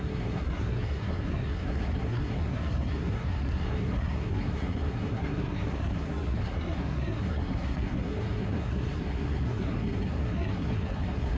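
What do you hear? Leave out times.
Steady low cabin rumble of a Boeing 787-8 on final approach, heard from a window seat beside the wing: airflow and the Rolls-Royce Trent 1000 engines running.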